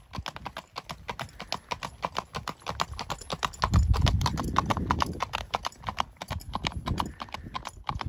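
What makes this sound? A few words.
mule hooves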